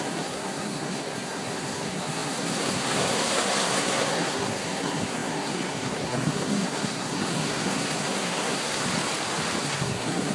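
Ocean surf breaking and washing through the shallows, a steady rushing that swells and eases in slow surges.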